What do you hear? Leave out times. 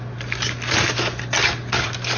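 A carving knife sawing through the crusty roast bison rib roast, in a series of short, irregular cutting strokes, with the aluminium foil beneath crinkling.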